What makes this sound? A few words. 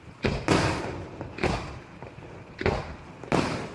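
fireworks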